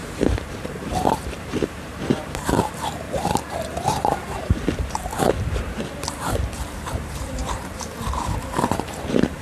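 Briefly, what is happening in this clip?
Close-miked eating mouth sounds: biting and chewing, with many sharp, irregular wet clicks and crunches right at the microphone.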